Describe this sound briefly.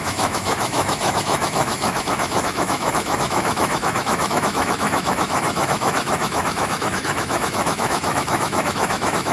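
Handheld torch flame running steadily with a fast flutter, played over wet epoxy on a turning tumbler to pop the surface bubbles.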